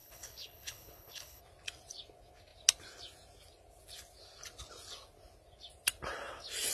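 A person eating cooked snake: sporadic wet mouth clicks and chewing, with a louder stretch of eating noise about six seconds in.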